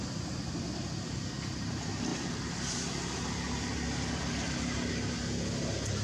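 A motor engine running steadily: a low, even hum that gets a little louder near the end.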